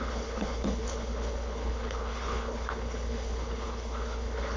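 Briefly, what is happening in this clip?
Eating noodle soup: a few sharp clicks of chopsticks and a metal spoon against a glass bowl.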